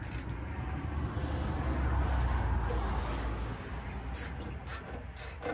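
Scattered metallic clicks of a ratchet and 11 mm deep socket on a universal joint working a bolt, over a rushing noise with a low rumble that swells and fades in the middle.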